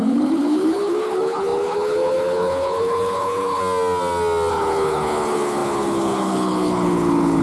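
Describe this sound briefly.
Federal Sign & Signal Thunderbolt 1003 rotating-horn siren sounding a wail. Its pitch slides slowly down, sweeps quickly up to a peak.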